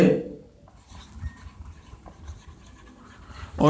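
Felt-tip marker writing on a whiteboard: faint scratches and light squeaks of the tip as a few words are written.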